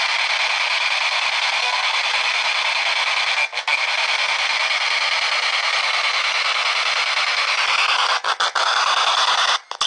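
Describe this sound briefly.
P-SB7 spirit box sweeping through radio stations: loud, steady static with snatches of radio voices, played through an external speaker. It is broken by a few brief dropouts.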